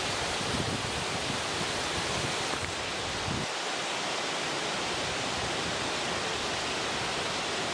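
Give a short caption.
A tall mountain waterfall pouring down a rock face: a steady, full rush of falling water.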